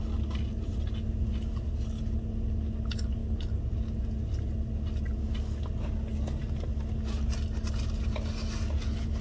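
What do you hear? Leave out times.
A person chewing and biting into a tortilla wrap close to the microphone, with scattered small clicks and crunches, over a steady low hum.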